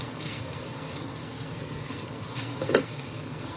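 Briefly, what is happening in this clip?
Peeled vegetables being washed at a kitchen sink: water running from the tap, with scattered knocks and clatter of vegetables and a plastic colander.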